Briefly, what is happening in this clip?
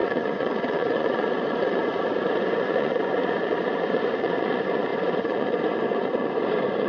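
MSR XGK multi-fuel stove burning diesel with a steady rushing noise while it preheats, its flame still yellow and not yet running clean.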